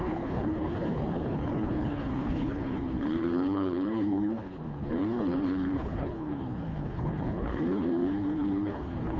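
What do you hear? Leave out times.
Husqvarna motocross bike's engine being ridden hard on a dirt track, its pitch repeatedly climbing as the throttle is held and dropping off between pulls.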